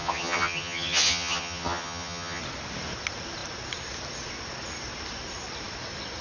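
Camera handling noise as the camera is moved and set down: a few clicks and rustles with one sharp knock about half a second in and a smaller one shortly after. Then a quiet outdoor background with a faint steady high-pitched tone and a few scattered ticks.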